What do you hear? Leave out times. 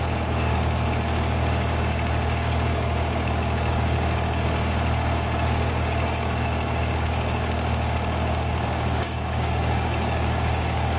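Ford B10230 tractor's three-cylinder gas engine running steadily, with a few brief dips in level.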